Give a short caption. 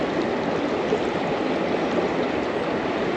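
River water running, a steady even rushing.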